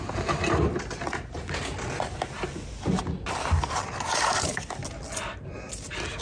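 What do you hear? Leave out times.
Small handling sounds at a desk: scattered taps, clicks and paper rustling.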